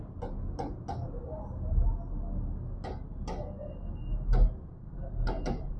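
Pen tip tapping and clicking on the glass of an interactive whiteboard while writing, a dozen or so sharp, irregular clicks over a low mains hum.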